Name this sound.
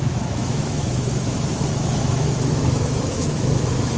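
vehicle engine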